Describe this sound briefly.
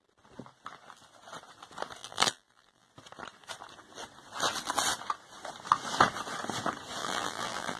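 Plastic mailer bag and foam packing wrap crinkling and rustling as they are handled and pulled open, with some tearing as the wrap is cut and peeled.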